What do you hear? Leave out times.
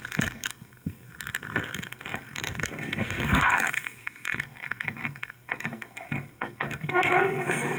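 Handling noise.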